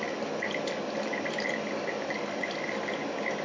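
A brisk thin stream of distilled spirit running from the still column's take-off hose into a graduated measuring cylinder, a steady trickling with faint irregular drips. It is the middle (hearts) fraction, flowing at a take-off rate of roughly three litres an hour.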